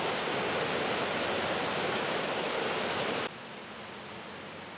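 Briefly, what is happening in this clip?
Water rushing and splashing over small rock-ledge waterfalls in a steady rush.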